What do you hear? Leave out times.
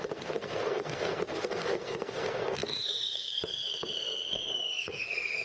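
Fireworks display.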